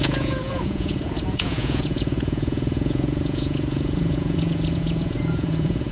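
A steady low pulsing chorus of calling frogs. Over it come twigs being handled while a small fire is laid, with one sharp snap of a stick about one and a half seconds in.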